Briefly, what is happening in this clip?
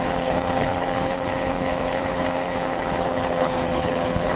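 Ducati 995 superbike's V-twin engine running at high, nearly steady revs, heard on board over wind rush.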